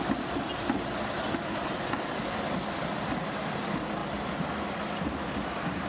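Diesel engines of farm tractors running steadily as the tractors drive slowly past at close range.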